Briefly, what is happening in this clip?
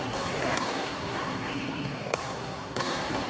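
Badminton rally in a large echoing hall.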